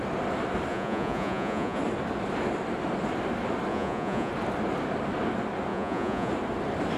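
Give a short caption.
Moscow metro train running, heard from inside the carriage: a loud, steady rumble and rush of noise that does not let up.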